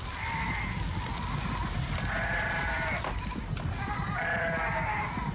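Flock of sheep bleating: four separate drawn-out bleats, one every second or two, with a sharp click about three seconds in.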